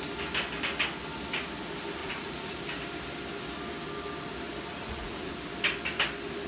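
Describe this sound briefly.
Hobart conveyor dishwasher running, its wash jets spraying water inside the wash chamber with a steady rushing hiss over a low pump hum.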